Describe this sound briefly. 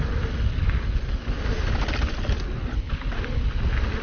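Mountain bike riding down a rough enduro trail, heard from a GoPro on the rider: heavy wind rumble on the microphone over the rattle of tyres and bike on uneven ground, with a few sharper knocks.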